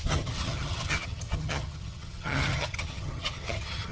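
Foam padding pieces being handled and pushed into place inside a plywood crate: a scatter of short clicks, scrapes and soft rustles, with a brief longer rustle in the middle.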